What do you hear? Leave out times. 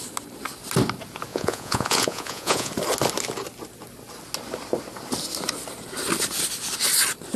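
Clear plastic air-cushion packaging crinkling and rustling as it is handled and a boxed watch is pulled out of it by hand.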